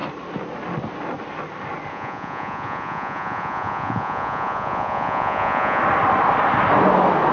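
Rushing road noise of a motor vehicle approaching along the road, growing steadily louder.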